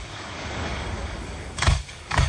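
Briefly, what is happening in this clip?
Aerial fireworks going off.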